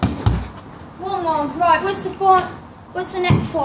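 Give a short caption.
Children's voices calling out and laughing, with several sharp thuds of a football being struck.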